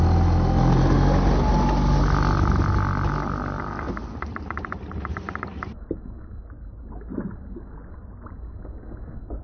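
A small boat's engine running underway, with wind and water rushing past, which dies away over about four seconds. After a cut, only quiet water noise remains, with a few scattered light clicks.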